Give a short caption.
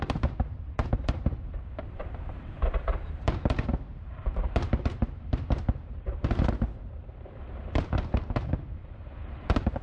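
Aerial fireworks display.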